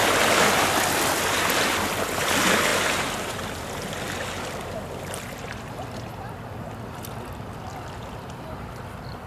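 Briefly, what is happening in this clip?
Wake waves from a passing motor yacht washing and splashing against the canal bank.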